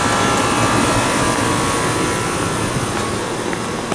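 Steady street traffic noise, with the whine of a passing vehicle fading away over the first two seconds or so, and a single click near the end.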